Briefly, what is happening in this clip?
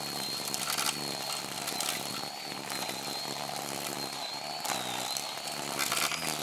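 Brush cutter running, with a high whine from the spinning head.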